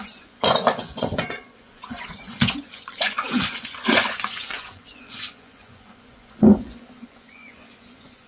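Water splashing and sloshing in short spells, with scattered knocks, then one loud, short thud about two-thirds of the way through.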